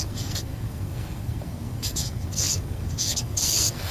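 Marker pen drawing on flip-chart paper: faint, scratchy strokes, a few short ones at first, then a run of quick strokes from about two seconds in, the longest near the end as a line and circle are drawn.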